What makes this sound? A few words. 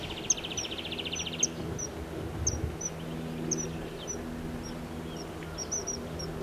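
kingfisher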